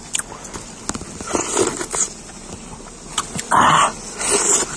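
Biting into and chewing a piece of bee comb: small wet clicks and crunches, with one loud bite nearly four seconds in.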